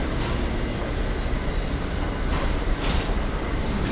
公館站, Taipei City - walk into the MRT station
Traffic Sound, walk into the MRT station
Taipei City, Taiwan